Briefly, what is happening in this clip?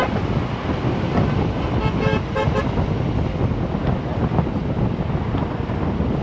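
Steady wind buffeting the microphone and road noise from a car driving at speed.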